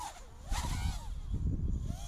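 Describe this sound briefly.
FPV acro quadcopter's brushless motors whining, the pitch swooping up and down again and again as the throttle is punched through acro moves.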